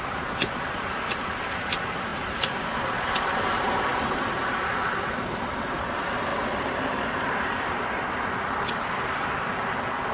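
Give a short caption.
Steady city traffic noise, a constant rumble and hiss.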